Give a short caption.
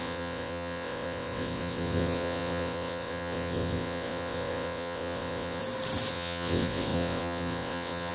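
Numatic James cylinder vacuum cleaner running steadily with a constant motor whine, its 160 floor tool sucking sand and fluff off a carpet.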